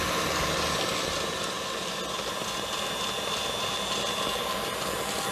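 KitchenAid Classic stand mixer running steadily at high speed, its whisk beating thick divinity candy of cooked sugar syrup and egg whites in a steel bowl.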